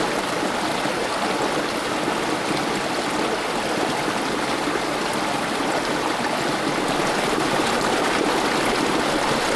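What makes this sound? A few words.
stream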